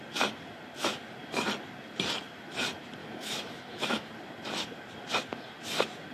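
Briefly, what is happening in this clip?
A hand stirring and rubbing a dry mix of flour and spices in a wide pan.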